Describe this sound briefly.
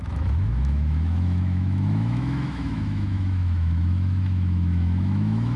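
Jeep engine running at low revs while it crawls over a rock pile, with a few sharp knocks.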